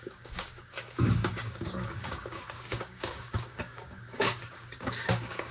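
Trading cards being handled, giving scattered sharp clicks and taps. About a second in there is a short, low, voice-like grunt.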